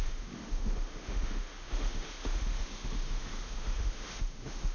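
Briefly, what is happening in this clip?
Wind buffeting the camera microphone in a loud, uneven low rumble, over a steady hiss of footsteps in snow and a towed plastic sled sliding across the snow.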